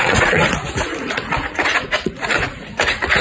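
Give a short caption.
Miniature dachshund playing with a plastic eggplant toy: scattered noisy bursts of scuffling and toy handling.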